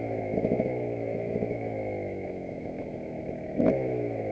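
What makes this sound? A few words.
dirt bike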